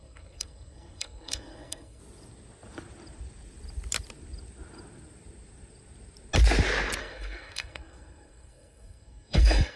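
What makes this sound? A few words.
revolver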